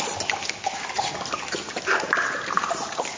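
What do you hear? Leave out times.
Choir making scattered mouth sounds: many tongue clicks and drip-like pops.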